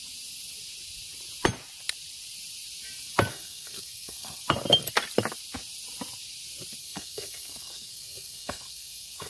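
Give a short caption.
Hand hammer striking stone.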